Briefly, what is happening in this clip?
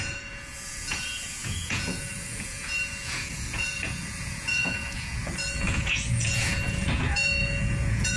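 Steam locomotive rolling slowly past close by: its running gear clanks and ticks, and the wheels give intermittent high squeals.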